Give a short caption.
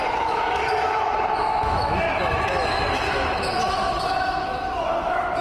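Basketball game sounds in a gym: a basketball bouncing on the hardwood court among the voices of players and spectators, echoing in the hall.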